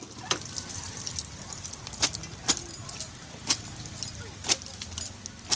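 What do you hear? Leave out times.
Clothes being washed by hand on a stone slab: a wet garment scrubbed and pressed against the stone.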